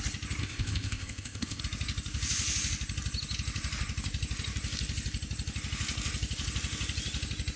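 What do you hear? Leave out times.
Steady low drone of an engine running, with a few faint brief rustles.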